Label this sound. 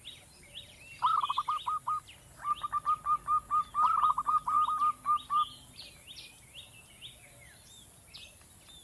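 zebra dove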